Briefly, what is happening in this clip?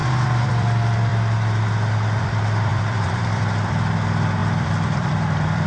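Suburban's engine given gas while being towed out of a ditch on a strap.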